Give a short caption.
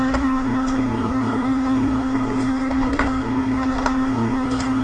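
Sparse computer mouse and keyboard clicks, about eight spread unevenly, over a steady low electrical hum.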